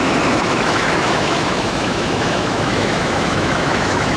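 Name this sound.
ocean waves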